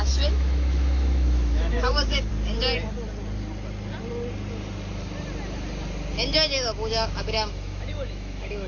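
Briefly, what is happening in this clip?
Motorboat engine running with a strong, steady low drone under talking.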